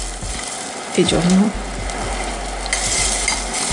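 Sliced onions sizzling in hot oil in a stainless steel pot while being stirred with a wooden spatula, which scrapes and clicks against the pot. The onions are being fried lightly with a little salt to soften them.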